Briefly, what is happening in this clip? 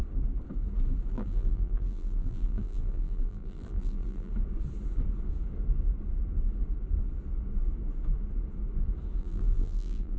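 Jeep driving slowly over an off-road trail: a steady low rumble of engine and drivetrain, with scattered knocks and rattles over the terrain.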